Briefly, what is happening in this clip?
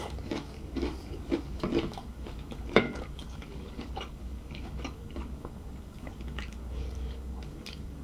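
Close-miked biting and chewing of crispy fried chicken: the crispy coating crackles and crunches between the teeth in irregular bursts, with a few sharp, loud crunches.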